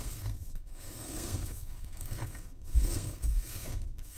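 FMS FCX24 micro RC crawler's electric motor and geared drivetrain whirring and clattering in stop-start bursts as it works its way up over a log.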